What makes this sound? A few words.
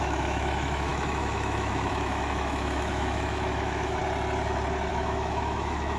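tractor engine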